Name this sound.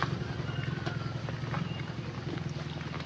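motorcycle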